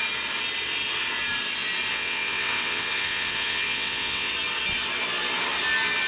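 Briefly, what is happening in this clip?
A paint roller rubbing over plywood, with scattered clicks and knocks.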